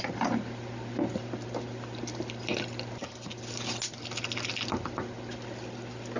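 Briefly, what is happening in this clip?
Plastic food-storage containers and lids clattering and knocking as they are handled.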